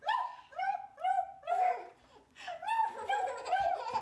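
A baby laughing: two runs of short, high-pitched rhythmic laughs with a brief pause between them.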